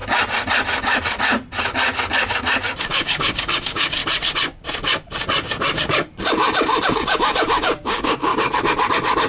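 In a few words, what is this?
hand saw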